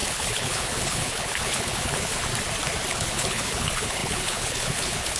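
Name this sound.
noise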